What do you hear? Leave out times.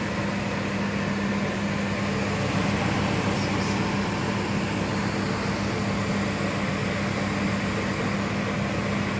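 A fan running with a steady hum and a constant low tone.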